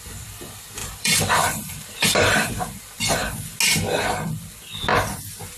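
Slotted wooden spatula stirring diced vegetables in a nonstick frying pan. It knocks and scrapes against the pan about five times, roughly once a second, starting about half a second in.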